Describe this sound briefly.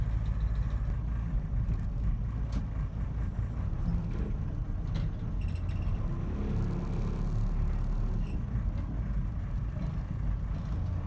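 1980 Case 580D backhoe's engine running steadily, heard from the operator's seat.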